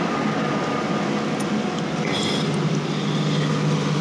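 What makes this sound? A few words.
mechanical hum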